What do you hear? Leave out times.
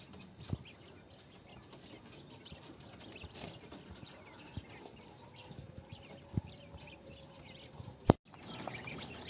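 Chinese painted quail (king quail) moving about a wire cage: faint scattered pecking and scratching ticks.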